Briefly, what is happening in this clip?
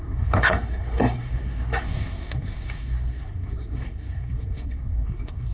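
Hands handling an iPhone 13 Pro's box: its paper pull-tab seals torn off, with a few sharp clicks and taps and cardboard rubbing.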